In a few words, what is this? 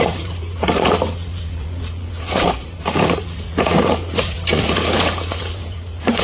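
hoe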